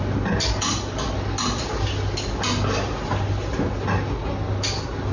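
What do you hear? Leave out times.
A utensil clinking and scraping against a pot while stirring boiling pasta.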